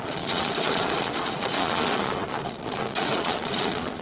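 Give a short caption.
Steady crackling patter of rain.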